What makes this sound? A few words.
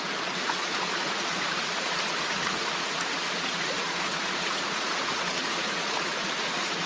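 stream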